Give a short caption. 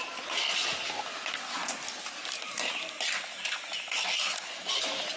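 A utensil stirring and scraping in a metal cooking pan, with irregular clinks and knocks.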